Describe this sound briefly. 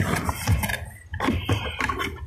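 Chery Tiggo 4 cabin heater blower motor and its plastic housing being handled and fitted back in under the dashboard: a string of sharp plastic clicks and knocks with scraping.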